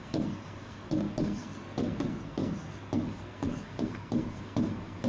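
A stylus writing on a tablet screen: a quick series of light taps and short scrapes, about two a second, as letters are written by hand.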